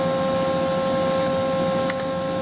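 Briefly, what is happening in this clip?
Steady hum of running machinery with a constant mid-pitched whine over it, and a few faint clicks.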